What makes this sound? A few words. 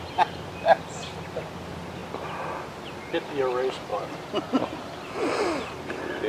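voices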